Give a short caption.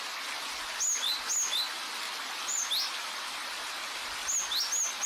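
Steady rush of a waterfall.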